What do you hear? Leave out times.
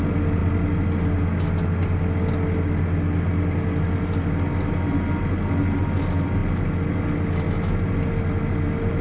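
Backhoe loader's diesel engine running steadily as the machine drives, heard from inside the cab as a constant low hum with a few steady tones over it.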